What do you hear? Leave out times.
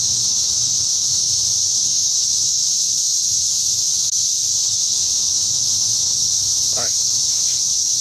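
Dense chorus of Brood X periodical cicadas: a loud, steady, high-pitched drone that never breaks.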